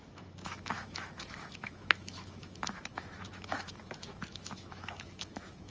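Puppy chewing a small hard treat: a run of faint, irregular crisp crunches and clicks of its teeth.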